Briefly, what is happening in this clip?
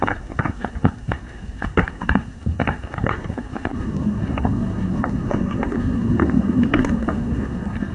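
A Doberman chewing a hard rubber-and-nylon chew bone held in a person's hand: irregular clicks and crunches of teeth biting and scraping on the toy.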